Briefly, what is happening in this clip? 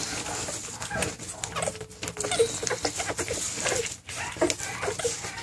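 Five-day-old Dutch Shepherd puppies nursing and giving small, short, wavering squeaks, over scattered clicks and rustles.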